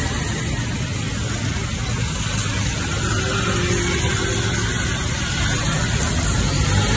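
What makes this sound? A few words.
engine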